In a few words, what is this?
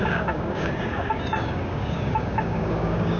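street ambience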